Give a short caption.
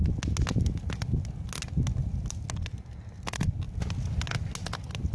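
Wood campfire crackling, with frequent sharp pops over a low rumble.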